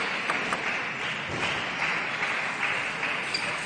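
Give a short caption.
Table tennis ball striking the table and rubber-faced paddles in a rally.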